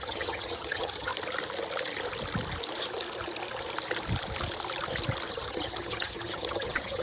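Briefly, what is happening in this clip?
Water fountain trickling and pouring steadily over its tiers into the basin, with occasional sharper splashes from a puppy pawing and nosing in the water.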